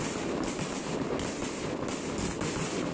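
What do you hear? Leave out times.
Aerial fireworks display: a dense, rapid barrage of shell bursts and crackling.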